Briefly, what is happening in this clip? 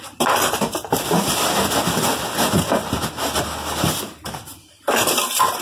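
Cardboard box flaps and a sheet of packing board being handled, folded and slid. The sound is irregular scraping, rustling and light knocks in bursts with short pauses.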